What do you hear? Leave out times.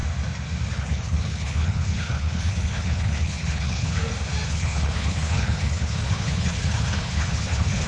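Freight train's covered hopper cars rolling on steel rails as the train backs up, a steady low rumble with wheel and rail noise over it.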